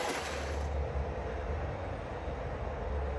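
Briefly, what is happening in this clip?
Sound decoder in an O gauge model InterCity 125 (HST) playing the power car's diesel engine sound through its speaker, with the model's wheels running on the rails.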